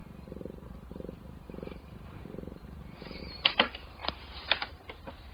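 Cat purring softly close up, the low purr swelling and fading with each breath. About three and a half seconds in, a few sharp clicks and taps cut across it.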